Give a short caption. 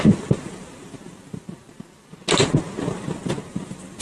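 A few faint clicks of a computer mouse as the chart drawings are switched off and the view is changed, spread out with short pauses between them.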